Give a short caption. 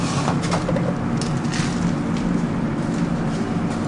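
Steady low hum of commercial kitchen equipment, with scattered light clicks and rustling as sev is sprinkled and foam takeaway boxes are handled.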